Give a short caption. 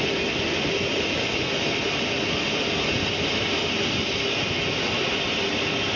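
Steam-hauled train running slowly into a station, heard from a carriage window behind the locomotive: a steady rumble and clatter of wheels over the rails.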